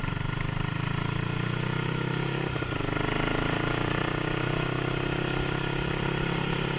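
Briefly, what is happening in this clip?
ATK 600's Rotax single-cylinder engine running under way, heard from on the bike.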